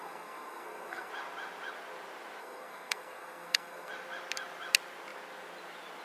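A bird calling in two short runs of quick repeated notes over a steady outdoor hum, with four sharp clicks in the middle.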